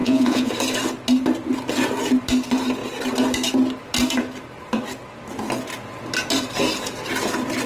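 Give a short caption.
Metal spoon stirring and scraping a thick spice paste frying in an aluminium pot.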